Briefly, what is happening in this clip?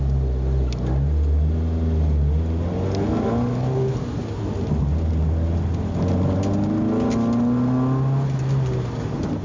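Peugeot 106 Rallye's four-cylinder engine at racing speed, heard from inside the cabin.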